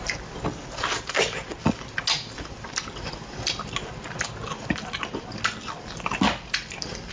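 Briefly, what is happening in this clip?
Crisp fruit being bitten and chewed: scattered short crunchy clicks at irregular intervals.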